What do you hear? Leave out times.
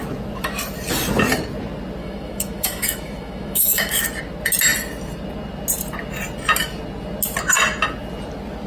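Metal knife and fork clinking and scraping against a plate while cutting pancakes into pieces, in irregular sharp clicks that come in scattered clusters.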